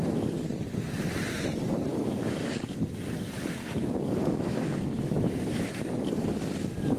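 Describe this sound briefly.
Wind buffeting a phone's microphone while skiing downhill, a steady low rumble.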